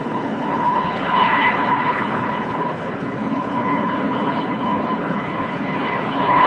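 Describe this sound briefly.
Airbus A321neo jet engines spooling up for takeoff.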